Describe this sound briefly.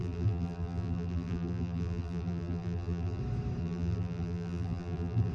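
Steady low rumble and hum inside an Airbus A330's passenger cabin on the ground.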